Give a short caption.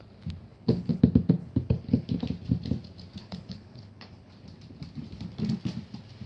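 Cairn terrier puppy paws and claws pattering and clicking on a vinyl tile floor.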